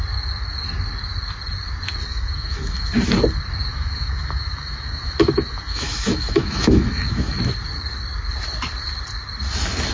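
Gloved hands handling a toy tractor wheel, a rubber tyre on a plastic rim. There are soft glove rustles and a few light knocks and clicks, the sharpest about seven seconds in, over a faint steady high tone.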